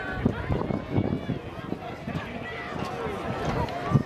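Indistinct talk of several people outdoors, voices overlapping with no clear words, with a few brief knocks.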